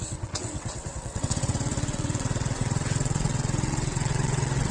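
A small engine running with an even pulsing beat, then speeding up and getting louder about one and a half seconds in.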